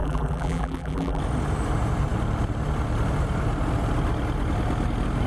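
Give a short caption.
A 1995 JCB 214S backhoe loader's diesel engine idling steadily.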